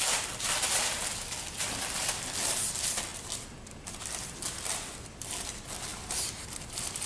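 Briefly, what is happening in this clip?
Christmas wrapping paper on a small package crinkling and rustling in irregular bursts as a Jack Russell terrier noses and pushes it along the floor.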